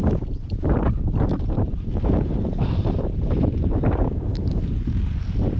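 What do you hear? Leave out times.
Wind buffeting the microphone, a loud steady low rumble with scattered knocks and rustles.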